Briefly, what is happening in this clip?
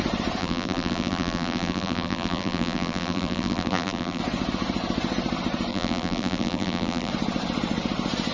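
Engine-driven homemade circular sawmill running steadily, its large blade ripping lengthwise through a wooden beam.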